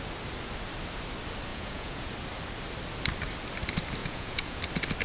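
Typing on a computer keyboard: a couple of keystrokes, a pause of about three seconds, then a quick run of keystrokes in the second half.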